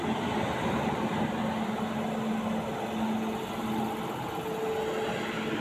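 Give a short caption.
A passenger express train hauled by an electric locomotive passes close by along a station platform. The wheels rumble on the rails, growing louder as the coaches roll past.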